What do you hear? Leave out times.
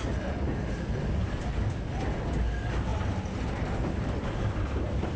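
Cabin sound of a 71-933 "Lev" low-floor tram on the move.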